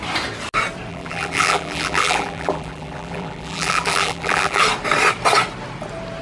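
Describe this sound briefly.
Cleaver sawing through a slab of raw pork on a wooden chopping board, in short rasping back-and-forth strokes that come in three runs.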